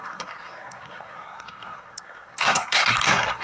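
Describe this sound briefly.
Small balls rolling around a plastic marble-run spiral funnel and clattering as they drop through the centre hole onto the plastic base below.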